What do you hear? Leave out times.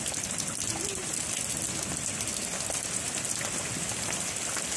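Heavy storm rain falling, a dense hiss of countless drops.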